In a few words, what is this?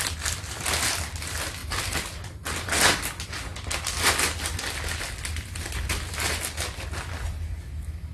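plastic bag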